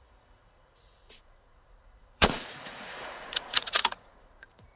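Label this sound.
rifle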